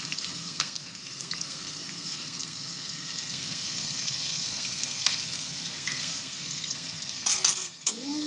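Potatoes sizzling steadily as they fry in a stainless saucepan, stirred with a metal utensil that clicks and scrapes against the pan now and then. There is a louder clatter of metal near the end.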